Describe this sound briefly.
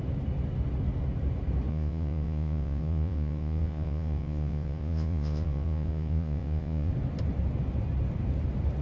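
Heavily loaded truck heard from inside the cab, its engine and tyres giving a steady low drone as it runs down a long grade. A few faint clicks sound now and then.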